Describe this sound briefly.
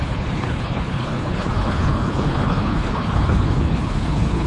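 Road traffic rumbling steadily.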